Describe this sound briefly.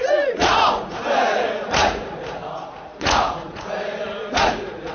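A crowd of mourners doing matam.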